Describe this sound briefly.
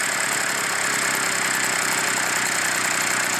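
Small Yanmar KT30 two-stroke sprayer engine running.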